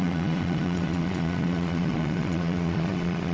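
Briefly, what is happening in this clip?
Jet airliner cabin drone in flight, heard from a window seat over the wing: turbofan engine and airflow noise as a steady low hum.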